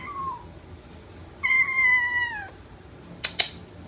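A 3-4-week-old kitten mewing: a short high mew, then a longer mew of about a second that slides down in pitch. A couple of sharp clicks follow near the end.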